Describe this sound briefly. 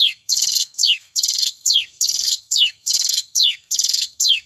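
Male ciblek gunung, a mountain prinia, singing loudly and without pause.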